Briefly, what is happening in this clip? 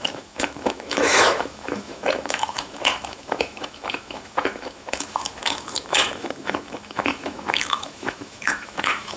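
Close-miked biting and chewing of pizza crust: crunchy bites and wet mouth clicks, many short crackles in an uneven run.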